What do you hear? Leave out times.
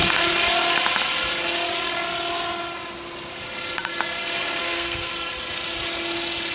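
Radio-controlled Magnus-effect model aircraft in flight: a steady motor-and-propeller whine whose pitch bends up and down as it flies about, with a few sharp clicks.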